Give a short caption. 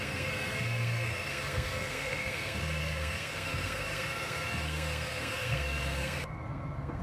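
Electric hand mixer running steadily with a whine.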